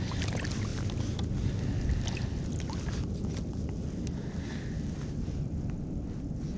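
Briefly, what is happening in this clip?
Steady low rumble of wind buffeting the microphone over moving river water, with scattered faint clicks and ticks.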